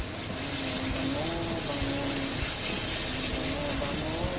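Batter-coated chicken deep-frying in hot oil in a wok: a steady sizzle. A tune runs underneath.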